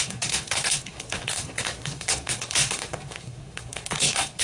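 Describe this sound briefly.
Firewood burning in an agungi, a traditional Korean wood-fired furnace: dense, irregular crackling and sharp pops, a few of them louder, over a steady low hum.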